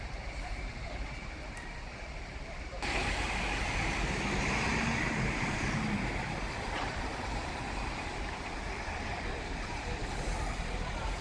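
Street traffic noise with wind buffeting the microphone; it gets louder about two and a half seconds in, and there is a single sharp knock near the end.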